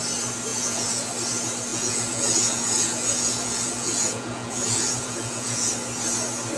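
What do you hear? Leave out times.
Airbrush spraying paint.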